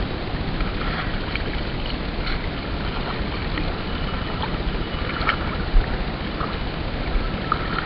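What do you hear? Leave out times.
Gill net being hauled by hand out of the water into a small boat: a steady wash of water with a few short, louder thumps scattered through.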